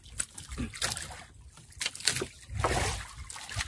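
Water sloshing and lapping against the hull of a small outrigger boat, with scattered light knocks and rubs as a fishing handline is hauled in hand over hand.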